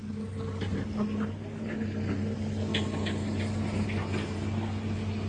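Diesel engine of heavy road-building machinery idling, a steady low hum. Faint crunching footsteps on gravel come over it about twice a second.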